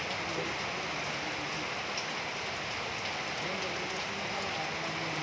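Steady, even background hiss with no distinct events, of a kind like rain or fan noise.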